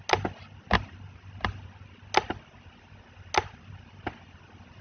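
Computer mouse clicks, faint and sharp, about seven at irregular intervals.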